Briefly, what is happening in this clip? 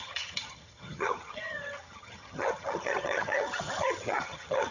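Dogs at play giving faint short barks and yips, scattered through.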